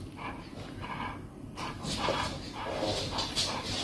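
A large black dog making short, irregular play noises while tugging on a toy in a person's hand in a game of tug-of-war.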